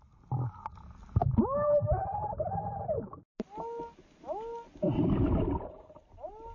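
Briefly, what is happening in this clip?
Scuba diver breathing through a regulator underwater: drawn-out pitched moans from the demand valve on each inhale, some sliding and some held or broken into short notes, alternating with short rumbling bursts of exhaled bubbles.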